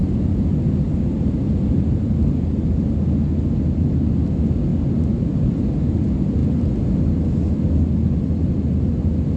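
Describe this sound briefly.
Airliner cabin noise in cruise: a steady low rumble of engines and rushing air heard from inside the cabin, with a faint even hum.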